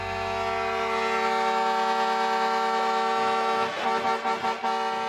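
Hockey arena goal horn sounding one long, steady blast, with a few short clicks partway through, fading out at the end.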